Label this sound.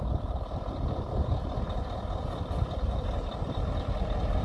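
truck engine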